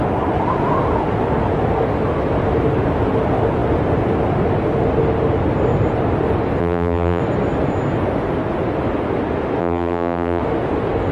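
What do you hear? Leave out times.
Snowstorm wind blowing steadily, a low even rushing with a faint wavering whistle running through it.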